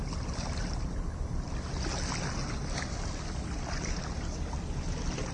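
Motorboat under way: a steady low engine hum under the rush of water along the hull, with wind on the microphone.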